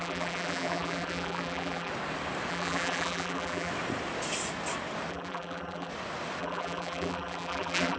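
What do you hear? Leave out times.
Diesel trucks passing one after another, their engine and tyre noise rising and falling.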